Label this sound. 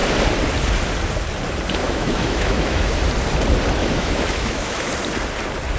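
waves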